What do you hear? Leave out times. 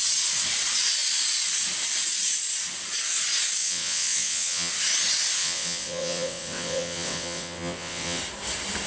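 USATC S160 2-8-0 steam locomotive moving slowly with its cylinder drain cocks open, giving a loud, steady hiss of escaping steam.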